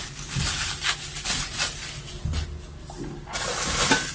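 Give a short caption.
Plastic packaging crinkling on and off, with light clicks and knocks as an air fryer's removable basket and its perforated crisper plate are handled.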